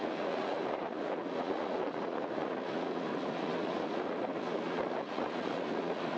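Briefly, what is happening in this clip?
Coal train's hopper cars rolling past on the rails, a steady, even rumble of wheels and cars, with wind on the microphone.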